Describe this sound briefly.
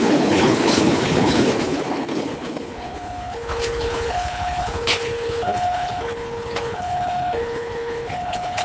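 A level-crossing warning alarm sounds two alternating tones over and over.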